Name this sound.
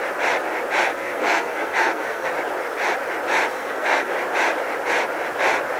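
lion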